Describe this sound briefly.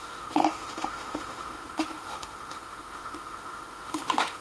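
Ceramic bowl and paper soup cup handled as dry soup powder is tipped from one to the other: a few light knocks and clicks.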